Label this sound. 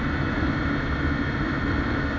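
motorcycle engine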